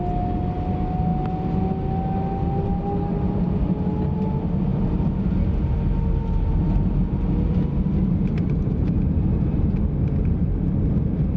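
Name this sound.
jet engine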